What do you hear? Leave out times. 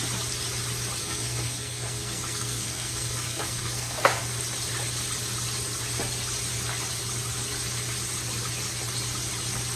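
A whole red snapper frying in oil in a cast iron skillet: a steady sizzle.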